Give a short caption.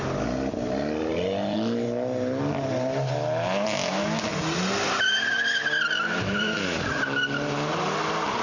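Car engine being revved hard over and over, the revs climbing and dropping back many times.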